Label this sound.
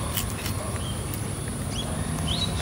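animal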